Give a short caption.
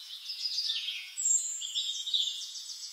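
Birdsong.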